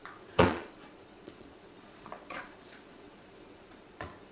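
Handling knocks from a cup turner and its legs: one sharp knock about half a second in, a few light clicks, and a duller thud near the end as it is moved and set down on the table.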